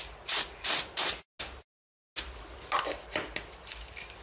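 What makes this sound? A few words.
spray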